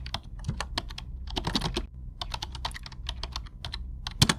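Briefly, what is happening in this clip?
Ballpoint pen writing on paper, sped up: a fast, dense run of short scratches and taps of the tip on the page over a faint steady hum.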